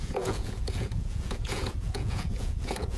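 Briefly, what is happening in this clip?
Clicks, knocks and scraping of a Grinda 4-litre plastic pressure sprayer being handled as its funnel and pump top are worked off and on, over a steady low rumble of wind on the microphone.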